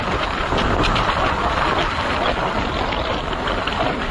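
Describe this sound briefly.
Motorcycle running on the move with wind rushing over the microphone, a steady noise throughout.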